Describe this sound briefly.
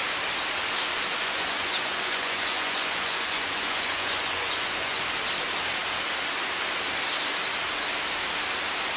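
Steady rain falling on tree leaves: an even hiss with no let-up, with faint short high chirps now and then.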